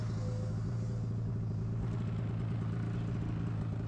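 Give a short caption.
Snowmobile engine running steadily through deep powder snow.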